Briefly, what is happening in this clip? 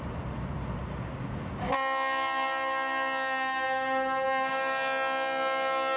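Freight train's EMD diesel locomotives approaching with a steady low engine rumble and faint horn sounds.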